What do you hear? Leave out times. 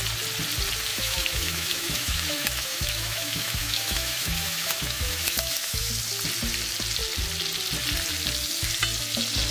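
Chicken breasts frying in oil and butter in a pot, a steady sizzle.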